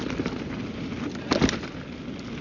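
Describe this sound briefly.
Mountain bike rolling fast down a rocky, rooty dirt trail.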